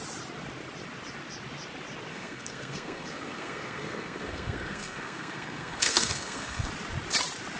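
Rustling of grass and weeds against a steady faint outdoor hiss. Three louder, short swishes come about a second apart near the end, like steps brushing through the vegetation.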